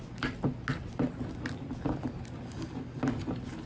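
Fluffy slime made of white glue and shaving cream being stirred and pulled in a glass bowl as the activator takes hold: irregular sticky clicks and squelches, with the sharpest click about three seconds in.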